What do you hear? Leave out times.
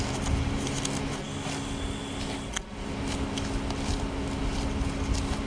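Steady low hum of an idling car engine, under an irregular low rumble.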